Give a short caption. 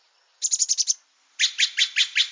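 A songbird singing: a series of short, fast trills of high chirping notes separated by brief pauses.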